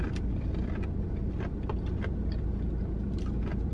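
Chewing with scattered soft crunches and mouth clicks, over the steady low hum of the car that the eater sits in.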